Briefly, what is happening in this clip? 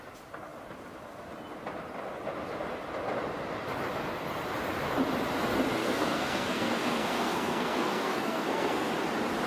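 Seibu 30000 series electric train running through the station without stopping.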